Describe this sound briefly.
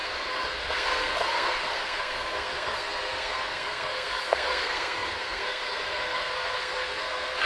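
Steady hiss of room noise with a faint steady hum under it, and a few faint knocks.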